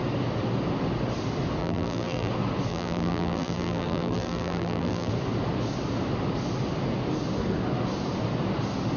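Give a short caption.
Light rail trains running on an elevated line, a steady rumble blended with city traffic noise.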